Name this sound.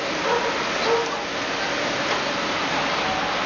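rain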